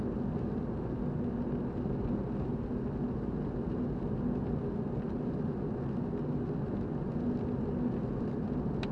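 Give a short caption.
Steady driving noise of a car heard from inside the cabin: engine and tyre hum on a wet road, even in level throughout.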